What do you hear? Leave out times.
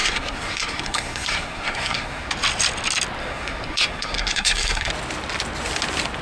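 Camping gear handled and packed by hand: irregular light clinks, rattles and rustling of nylon bags and cords.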